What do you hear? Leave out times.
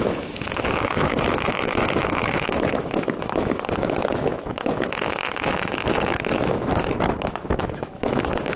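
Fireworks display: aerial shells and low rapid-fire barrages going off in quick, overlapping bangs without pause.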